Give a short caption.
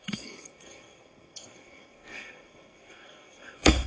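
Tuatahi work axe chopping into an old, semi-dry, partly frozen sugar maple log.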